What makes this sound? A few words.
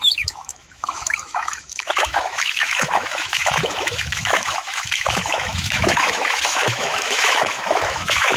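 water splash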